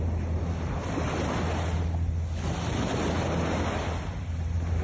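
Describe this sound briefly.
Surf on a sandy beach.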